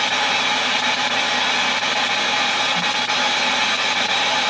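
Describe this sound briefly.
Sony LED TV's speakers hissing with the steady white-noise static of an untuned channel, shown as snow on the screen.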